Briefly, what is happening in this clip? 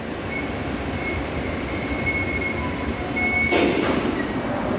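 Overhead crane hoist running as it lifts one edge of a heavy machined steel disc in a sling to tip it over.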